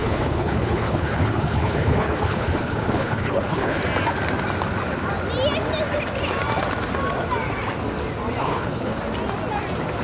Poznan, Morasko, UAM Campus UAM - at the frozen pond
a few dozen ducks and a few swans occupying a frozen pond. lots of strollers around the area due to very warm Sunday.
Poznan, Poland, 23 February 2014